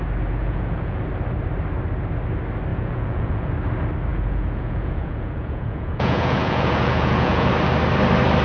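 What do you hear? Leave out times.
Aluminium fishing boat running at speed under outboard power: a steady engine drone under rushing water and wind on the microphone.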